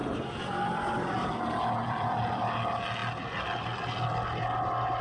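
A pack of Stadium Super Trucks' V8 racing engines running hard at speed as the trucks race past. The engine note is a loud, steady drone that holds much the same pitch throughout.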